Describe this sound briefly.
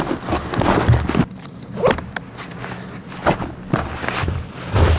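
A canvas backpack being handled: fabric rustling and webbing straps scraping in short bursts.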